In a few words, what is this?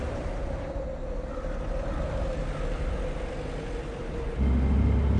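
van engine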